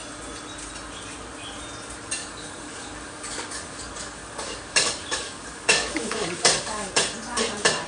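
Metal spatula clanking and scraping against a wok while stir-frying, starting about halfway through with sharp strikes several times a second, over a steady low hiss.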